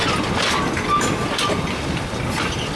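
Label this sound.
railway carriage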